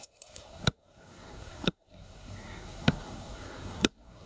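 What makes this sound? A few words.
computer mouse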